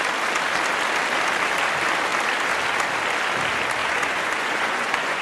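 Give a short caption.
Silence.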